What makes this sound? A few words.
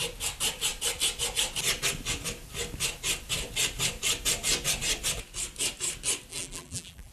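emery cloth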